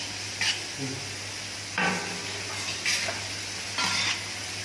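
Shredded vegetables sizzling on a hot steel flat-top griddle while a metal spatula scrapes and clinks against the plate about five times, unevenly spaced, as the mix is turned.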